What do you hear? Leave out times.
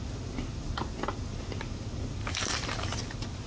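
Biting and chewing a chunk of calabar chalk (edible clay): a string of small dry crunches and clicks.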